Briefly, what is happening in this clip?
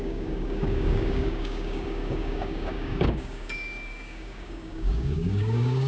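A car engine running steadily.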